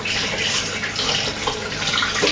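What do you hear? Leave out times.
Kitchen tap running as hands are washed under it, with small splashes now and then.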